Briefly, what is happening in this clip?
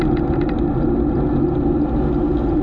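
Bicycle riding noise picked up by a bike-mounted GoPro: a steady, loud rumble of road and drivetrain noise.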